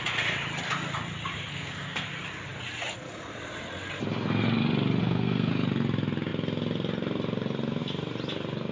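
Street traffic noise with scattered clicks. About four and a half seconds in it cuts to a louder, steady engine running close by.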